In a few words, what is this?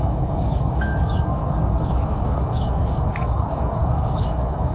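crickets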